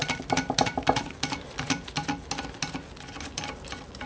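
A large steel nut being turned by hand on the threaded shaft of a vintage Kagen ring stretcher. It makes a rapid, irregular run of small metallic clicks and ticks.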